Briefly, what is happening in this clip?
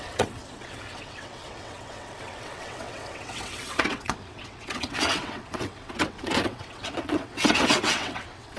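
Pull-down faucet sprayer spraying water onto metal-framed mesh air conditioner filters in a stainless steel sink.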